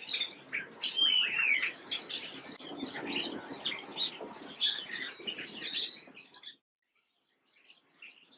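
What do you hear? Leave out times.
Flock of house sparrows chirping, many short overlapping chirps in a continuous chatter.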